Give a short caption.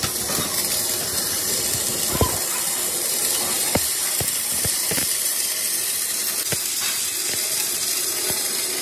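Electric arc welding on a steel truck wheel rim: the arc's steady crackling hiss, with scattered sharper pops.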